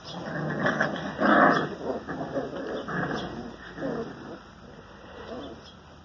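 Five-week-old Rottweiler puppies play-fighting, with a run of short puppy growls and yelps in the first half, loudest about one and a half seconds in.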